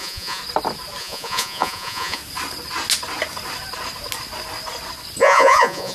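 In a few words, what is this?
animal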